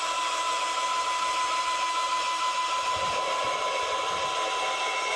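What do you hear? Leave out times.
Electric hydraulic pump of a model tipper truck running steadily with a whine, powering the telescopic ram that holds the tipper body raised.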